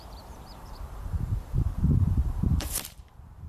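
A sharp crack about two and a half seconds in, two hits close together: the shot from a .22 Weihrauch HW97 KT spring-piston air rifle and its pellet striking the cardboard target board. A low rumble builds just before it, and birds chirp faintly at the start.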